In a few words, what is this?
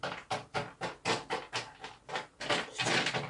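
scratching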